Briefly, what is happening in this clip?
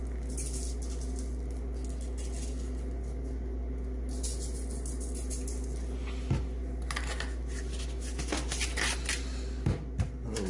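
Granulated garlic shaken from a spice shaker onto raw chicken thighs in a foil-lined pan: soft hissing sprinkles over a steady low hum.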